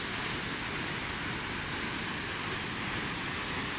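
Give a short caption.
Waterfall plunging into a rock basin: a steady, unbroken rush of falling water.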